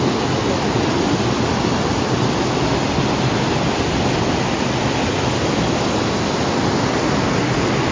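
Shallow cascade of creek water rushing and splashing down sloping rock slabs: a steady, even rush with no let-up.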